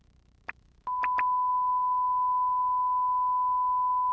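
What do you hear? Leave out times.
Reference tone played with SMPTE colour bars at the head of a videotape.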